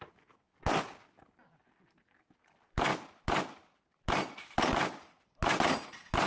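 Gunshots fired one at a time, about eight in all at uneven intervals, the later ones mostly in pairs about half a second apart, each with a short echoing tail.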